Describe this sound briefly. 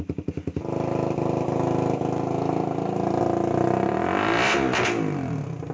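Suzuki Raider R150's single-cylinder four-stroke engine running through a Charama open pipe with the silencer out. It starts at a choppy, pulsing idle.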